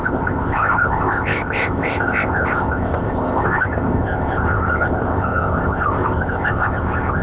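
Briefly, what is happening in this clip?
A large flock of geese honking in a dense, continuous chorus.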